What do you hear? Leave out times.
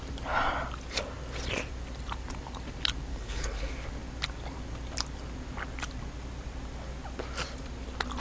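A person chewing a mouthful of hot food close to a microphone, with scattered wet mouth clicks and smacks at an uneven pace.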